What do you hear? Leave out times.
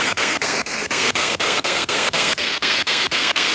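A P-SB7 spirit box radio at full volume sweeping rapidly through radio stations.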